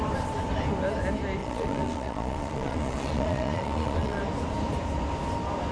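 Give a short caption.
Hamburg S-Bahn class 472 electric train running at speed, heard from inside the carriage: a steady rolling rumble under a thin whine that rises slowly in pitch.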